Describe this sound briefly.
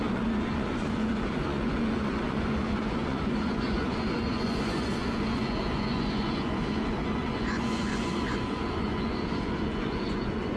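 Passenger train departing and rolling past slowly behind a WAP-7 electric locomotive: a steady rumble of coach wheels on the rails, with a steady low hum running under it.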